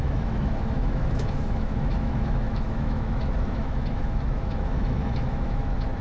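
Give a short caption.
Bus engine and tyres running steadily at motorway speed, heard from the driver's cab.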